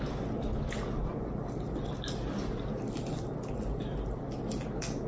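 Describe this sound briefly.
Fingers tearing a fried chicken wing apart and picking meat off the bone: scattered faint crackles of the crispy skin and soft wet squishes.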